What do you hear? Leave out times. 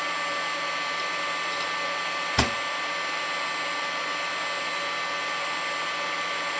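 Old desktop PC starting up with its case open.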